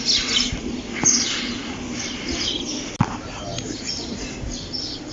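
Small birds chirping over and over in the open air, with a steady background hum of the surroundings. A single sharp click about two and a half seconds in.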